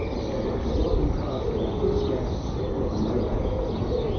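A pigeon cooing in repeated low phrases, with faint chirps of small birds higher up.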